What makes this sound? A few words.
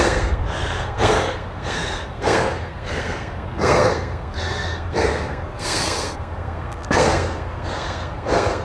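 breathing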